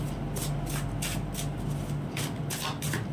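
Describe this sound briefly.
A deck of cards being shuffled by hand.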